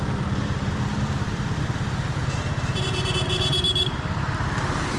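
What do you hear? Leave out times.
Honda CG 125's single-cylinder four-stroke engine running steadily while riding.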